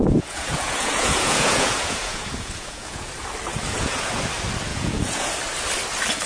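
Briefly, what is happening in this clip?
Surf washing on a beach.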